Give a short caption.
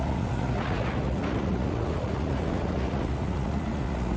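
Five Suzuki 250 HP V6 four-stroke outboards running steadily at planing speed, their engine drone mixed with the rush of the wake and wind.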